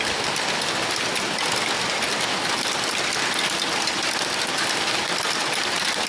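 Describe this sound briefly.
Mixed wet snow and freezing rain falling: a steady hiss with many fine ticks of drops and ice pellets striking surfaces.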